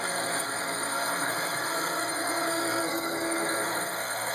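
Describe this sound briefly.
Grizzly CNC lathe running a finish cut on a small locomotive wheel: the spindle turns steadily and the tool cuts the tread profile, a continuous machine whine with several steady tones over a noisy hiss.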